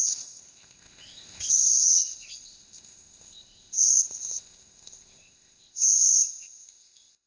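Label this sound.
songbird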